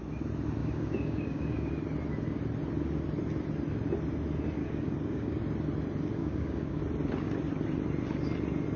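A small boat's motor running steadily with an even low drone.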